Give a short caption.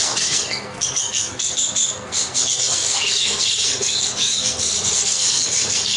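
A flock of budgerigars chattering and chirping continuously: a dense, busy warble of many short calls.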